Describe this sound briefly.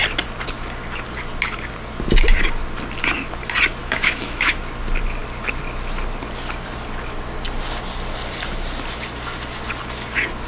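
A person eating spaghetti peperoncino.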